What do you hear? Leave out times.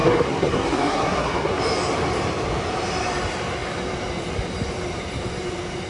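A freight train of container wagons rolling past close by with a rumble and rattle of wheels, which fades as the train draws away.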